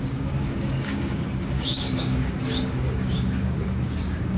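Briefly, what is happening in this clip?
Small aviary finches chirping.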